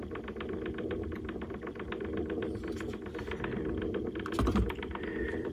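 Small motor of a rotating display turntable running: a rapid, even clicking over a low steady hum. Near the end there is a single louder knock as the model car is handled on it.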